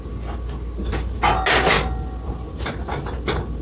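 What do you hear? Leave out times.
Wooden spoon stirring a thick chocolate, oat and peanut mixture in a saucepan, knocking and scraping against the pot at irregular moments.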